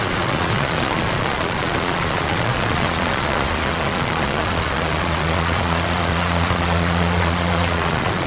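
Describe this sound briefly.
Steady rain falling, an even hiss of drops on surfaces.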